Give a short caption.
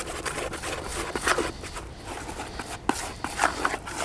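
Fingers mixing over-wetted groundbait in a plastic bait tub, working it into a wet paste. Quiet, with many small ticks and crackles throughout.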